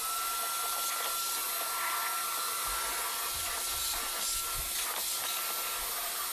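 Vacuum cleaner switched on, its motor rising to speed and then running steadily with a rushing hiss of air through the hose, with a few light knocks as the nozzle works inside the trunk lid. It is switched off near the end, the motor winding down in pitch.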